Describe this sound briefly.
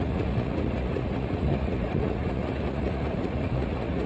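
110 hp Case steam traction engine working hard under load on a brake, its exhaust chuffing in a rapid, steady beat. A few louder knocks stand out over it.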